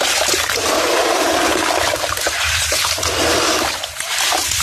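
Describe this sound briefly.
Dried red dirt crumbling into a basin of water as hands break it apart, squeeze it and slosh the muddy water, in a continuous wet splashing that swells and falls irregularly with short crackles.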